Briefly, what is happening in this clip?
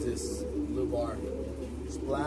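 Many racing pigeons cooing without a break, their low coos overlapping one another, over a steady low hum.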